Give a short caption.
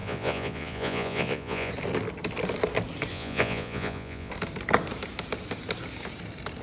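Scattered clicks and knocks of a blade and hands working on a plastic panel.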